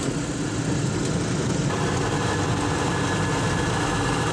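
Light aircraft's engine running steadily during landing, heard from inside the cockpit as a low drone. A few faint clicks come right at the start.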